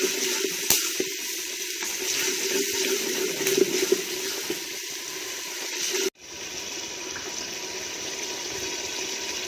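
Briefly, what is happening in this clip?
Masala and gravy sizzling and bubbling in an aluminium cooking pot over a wood fire, a steady hiss.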